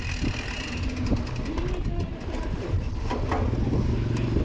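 Wind rumbling on a chest-mounted camera's microphone as a mountain bike rolls along, with faint voices in the background and a short run of light clicks about halfway through.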